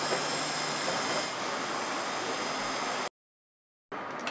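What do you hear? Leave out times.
Engine assembly-line noise.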